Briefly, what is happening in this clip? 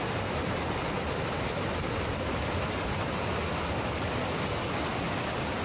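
Flood-swollen creek rushing through rapids after heavy rain: a steady, unbroken noise of fast-moving water.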